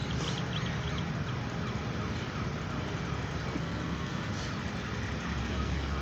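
Steady outdoor background noise: a low hum under an even hiss, with no distinct events.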